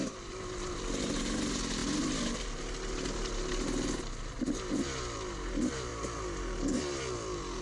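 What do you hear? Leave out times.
Dirt bike engine revving up and down as it is ridden, its pitch rising and falling again and again, with wind rumbling on the microphone.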